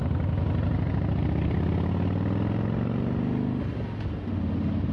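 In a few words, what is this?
motorcycle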